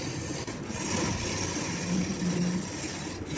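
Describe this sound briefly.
Wood lathe spinning a wood-and-resin blank while a hand-held turning tool cuts it: a steady scraping hiss of the cut over the lathe's running motor.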